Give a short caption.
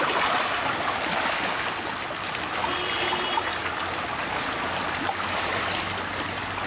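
A dense crowd of fish churning and splashing at the pond surface as they feed, a continuous rushing splash of broken water.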